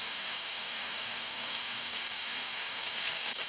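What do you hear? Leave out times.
A soaked wooden planking strip sizzles under a hot electric plank-bending iron that is rocked back and forth across it.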